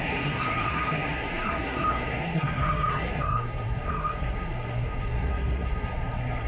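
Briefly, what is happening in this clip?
Large boatyard forklift's engine running under load as it carries a 33-foot boat.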